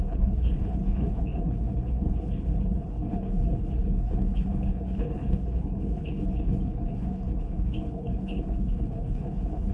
sunny day, snow is melting on the roof, geophone on rain pipe
Utenos apskritis, Lietuva